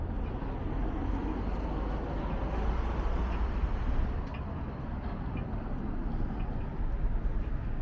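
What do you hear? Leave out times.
Street traffic noise: a steady wash of cars on the road, with a strong low rumble underneath.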